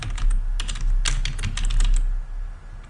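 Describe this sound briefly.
Typing on a membrane computer keyboard: runs of quick key presses broken by short pauses.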